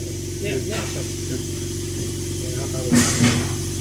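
Steady low machine hum with faint background voices. A brief burst of hiss and noise comes about three seconds in.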